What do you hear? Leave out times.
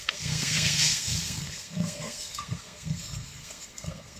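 Lions growling.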